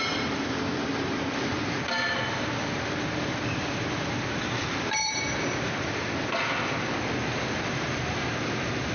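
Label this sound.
steel billets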